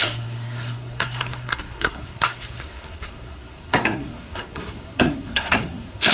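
Metal tools and sockets clinking and clattering as a socket is chosen and fitted onto the sway bar end link nut, then about a second from the end a power tool starts running the socket on the nut, the loudest sound.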